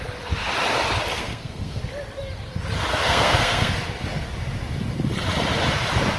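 Small waves breaking and washing up a sandy beach, three washes that swell and fade about every two to three seconds, over a steady rumble of wind on the microphone.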